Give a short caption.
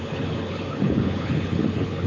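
Case backhoe loader's diesel engine running steadily as the machine drives slowly over the dirt.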